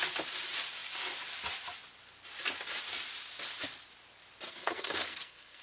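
Bubble wrap and plastic bags crinkling and rustling as a hand rummages through a packed box of resin kit parts, in three bouts with a few sharp clicks, dying down near the end.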